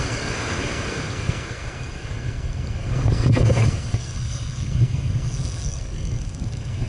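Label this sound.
surf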